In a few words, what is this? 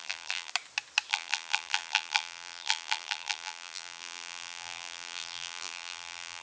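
clicks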